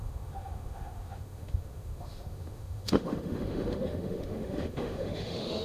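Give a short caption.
Hose-fed gas blowtorch.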